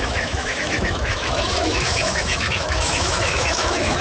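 Mallard ducks on the water giving many short, scattered quacks over a steady low rumble.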